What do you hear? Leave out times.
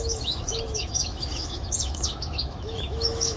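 Small birds chirping and twittering without a break.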